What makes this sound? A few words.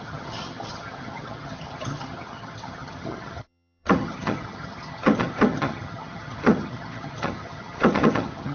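knocks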